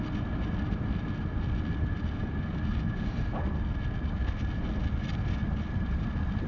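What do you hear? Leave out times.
Wind buffeting a GoPro action camera's microphone as a bicycle coasts fast downhill.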